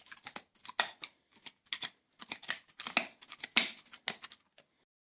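Golden retriever chewing a crunchy treat: an irregular run of quick crunches and mouth clicks that stops abruptly about five seconds in.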